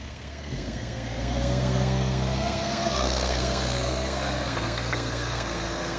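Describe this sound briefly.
Skid steer engine working under load, its pitch rising and falling, while wood framing is crushed and splintered.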